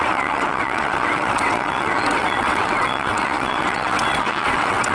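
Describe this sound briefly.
Boxcars being shunted at walking pace.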